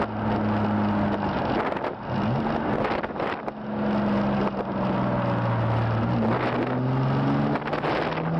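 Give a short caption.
Chevrolet S-10 pickup's 2.8-litre V6, heard from inside the cab while driving. The engine note climbs, drops and climbs again several times, as with a manual gearbox being worked through the gears.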